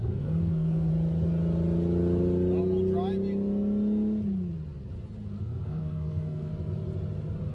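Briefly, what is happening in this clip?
Ferrari 365 GTC/4's V12 engine heard from inside the cabin on the move.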